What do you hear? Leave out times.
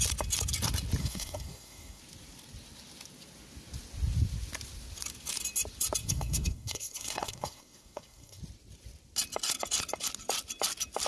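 Cleaver blade scraping the scales off a snakehead fish on a wooden block.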